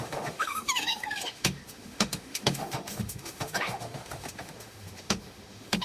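Animal calls that slide up and down in pitch, mixed with scattered sharp clicks or knocks.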